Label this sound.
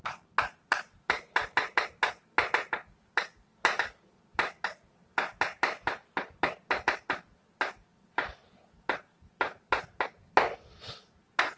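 tapping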